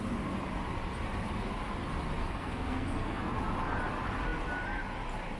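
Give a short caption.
Urban road traffic: cars and a city bus passing along the street.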